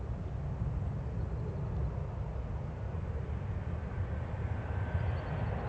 MSP 12R Approach - MSP 12R Approach 2022-07-10 1915
Recorded directly under the final approach for Runway 12R at Minneapolis/St Paul International Airport. Aircraft are no more than a couple hundred feet off the ground at this point. Planes departing on 17 can also be heard. Theres some noisy birds that can be heard as well.